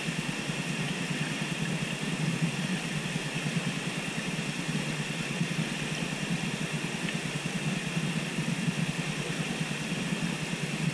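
Steady muffled underwater rumble with a faint hiss, picked up through a waterproof camera housing while the diver swims.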